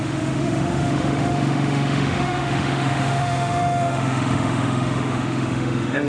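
Vehicle engine running steadily, with a thin whine that rises a little and fades out about three and a half seconds in.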